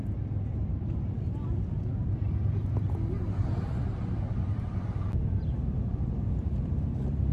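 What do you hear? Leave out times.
Steady low drone of a high-speed catamaran ferry's engines running.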